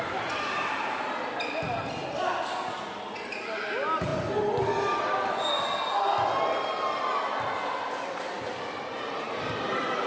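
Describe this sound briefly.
Volleyball rally in a gym: the ball is struck several times with sharp smacks, and there are short squeaks, over steady chatter and shouting from spectators.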